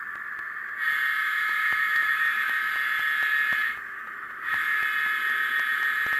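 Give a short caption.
Model steam locomotive's DCC sound decoder blowing its whistle in two long blasts.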